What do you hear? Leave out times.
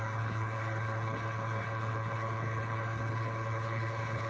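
Suzuki two-stroke engine running hard at a constant high rev, one steady buzzing note with no gear changes.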